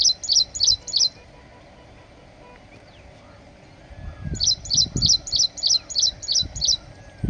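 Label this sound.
bird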